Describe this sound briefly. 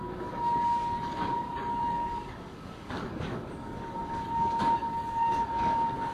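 Loaded railway tank cars rolling slowly past, their wheels clacking irregularly over rail joints, with a steady low rumble.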